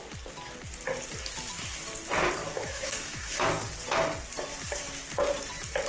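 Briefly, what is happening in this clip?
Sliced button mushrooms and chopped garlic sizzling in hot oil in a nonstick frying pan, stirred with a wooden spatula that scrapes across the pan bottom again and again.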